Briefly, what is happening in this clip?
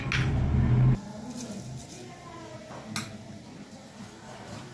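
Cumin and carom seeds sizzling faintly in hot mustard oil for a tadka, with a few small crackles and clicks.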